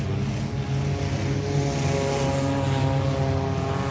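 Race car engine running steadily, its pitch rising a little near the end.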